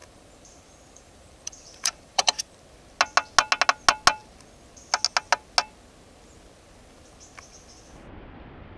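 A bird pecking at the trail camera right against its microphone: loud, sharp taps in three bursts. The middle burst is the longest, about eight taps in a second.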